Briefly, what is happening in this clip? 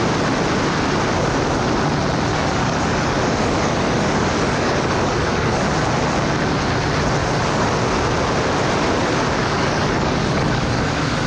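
Flexwing weight-shift microlight's engine and propeller running steadily, loud and unbroken, over a constant rush of noise.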